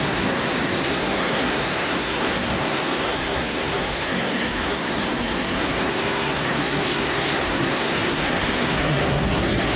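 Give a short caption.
Heavy thunderstorm rain pouring steadily, with thunder rumbling.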